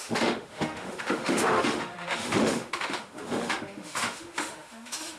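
Irregular wooden knocks and scrapes, about ten over the stretch, as a wooden bench is shifted on the floor in front of a carillon's baton console.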